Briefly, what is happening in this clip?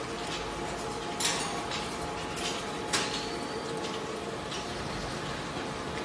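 PET bottle and film grinder and its feed conveyor running, a steady loud mechanical drone with a few sharp clicks.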